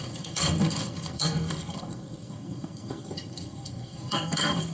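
A metal skimmer stirring fried zalabia dough balls in syrup in a stainless-steel pot: the balls shift softly, with about four sharp clinks of metal on the pot. A faint steady low hum runs underneath.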